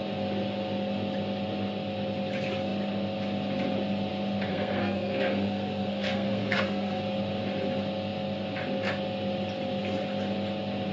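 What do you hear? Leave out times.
Światowit M4 impeller washing machine running a wash: its EDA SED-110-4 capacitor motor hums steadily under the swishing of water and laundry churned by the impeller, with scattered brief clicks.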